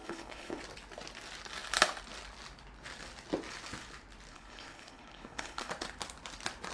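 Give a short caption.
Plastic courier pouch and its packing tape crinkling and crackling as it is cut and pulled open by hand, with frequent sharp snaps.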